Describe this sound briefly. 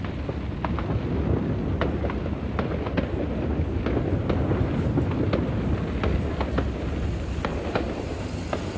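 New Year fireworks going off in the distance: many sharp bangs and crackles over a continuous deep rumble.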